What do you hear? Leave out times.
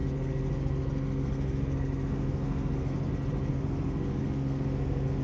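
Helicopter engine and rotor running, a steady loud drone with a strong low hum and a faint high whine, as the helicopter comes in low toward the helipad to land.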